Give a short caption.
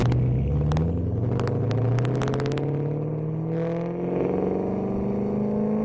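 Shelby GT500's supercharged V8 accelerating, its pitch climbing steadily through a long pull.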